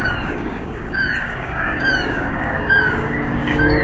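Gulls calling: a faint string of short, downward-slurred cries, about one every half second.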